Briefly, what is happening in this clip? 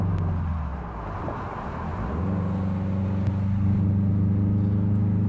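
Subaru Forester XT's turbocharged flat-four engine running at a steady pitch with road noise inside the cabin.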